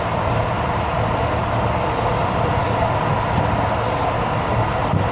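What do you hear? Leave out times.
Tobu 50000-series electric commuter train running between stations, heard from inside the passenger car: a steady rumble of wheels on rail with faint scattered clicks.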